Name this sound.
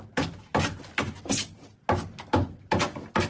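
hammer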